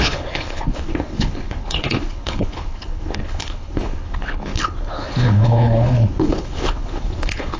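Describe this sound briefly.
Close-up crunching and chewing of dry chicken chatpate, a spicy puffed-rice snack, with many quick crisp crackles throughout.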